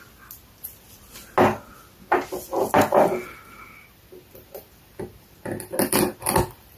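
Small metal and plastic handling sounds: irregular clicks, taps and scrapes as a small screwdriver pries at the welded metal tab joining two cylindrical rechargeable battery cells from a cordless hair clipper. There is a sharp click about one and a half seconds in, a busy run of scraping clicks around the three-second mark, more clicks around six seconds and a knock near the end.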